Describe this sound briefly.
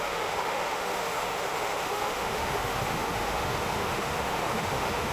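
Small woodland stream running over a little rock cascade, a steady rushing of water.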